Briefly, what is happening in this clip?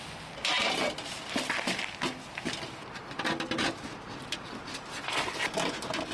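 Pomoly camping wood stove being unpacked from its carry bag and assembled by hand: a run of irregular clinks, knocks, scrapes and rustles from the stainless-steel stove parts and the bag.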